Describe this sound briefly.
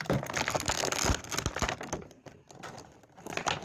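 Plastic toy packaging crinkling and crackling as it is handled close to the microphone, with sharp irregular clicks.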